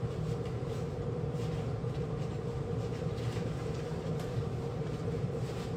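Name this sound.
stovetop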